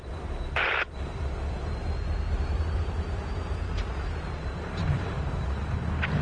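Norfolk Southern diesel-electric freight locomotive running as it rolls slowly toward the listener, a steady low engine rumble that grows louder near the end. A short burst of scanner radio static comes about a second in.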